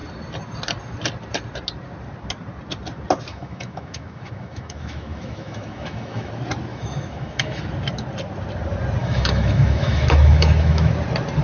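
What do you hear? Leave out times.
A hand tool clicking and tapping against metal engine parts while a fastener is worked on, in scattered light ticks with a few sharper knocks.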